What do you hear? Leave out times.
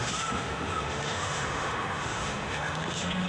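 Small birds chirping in quick twitters, with a faint low hum coming and going underneath.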